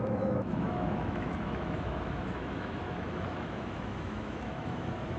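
Jet airliner's engines during climb-out after takeoff: a steady noise with faint whining tones. The sound changes abruptly about half a second in, at an edit.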